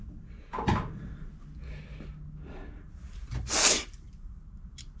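A short burst of aerosol carburetor cleaner sprayed through a straw onto a small carburetor part, about four seconds in, with a light knock of parts being handled about a second in and a few small clicks near the end.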